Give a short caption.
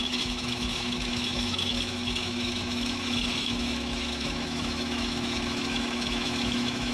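Food processor motor running steadily on its low setting, its S blade spinning through pine nuts, with a constant hum and whirr.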